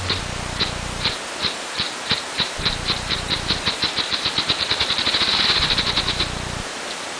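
Male ruffed grouse drumming: its wing beats start as separate thumps about half a second apart, speed up steadily and run together into a fast whir, then stop suddenly about six seconds in.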